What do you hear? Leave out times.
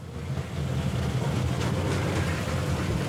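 Small motorboat's engine running steadily as the boat passes on the river, a low, even drone.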